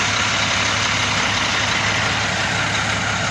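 Truck engine idling steadily: a low hum under an even rushing noise.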